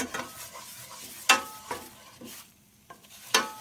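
A silicone spatula stirring and scraping a flour-and-grease roux around a nonstick skillet, with a low sizzle of the roux cooking. Three sharper knocks of the spatula against the pan, one right at the start, one about one and a half seconds in and one near the end, each with a brief ring from the pan.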